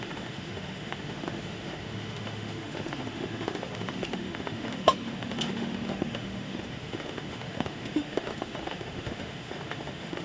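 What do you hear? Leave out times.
Eating sounds, soft chewing and a few sharp clicks, over a steady rain-like rushing noise.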